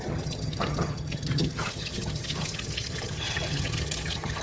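Hot starchy cooking water being drained off boiled rice: it pours in a steady stream from a tipped pot, through a cloth held over the mouth, and splashes into a vessel below.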